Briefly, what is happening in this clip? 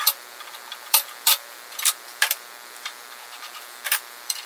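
Irregular metallic clicks, taps and knocks of parts and tools being handled while a small belt/disc sander is taken apart, with a faint steady hum underneath.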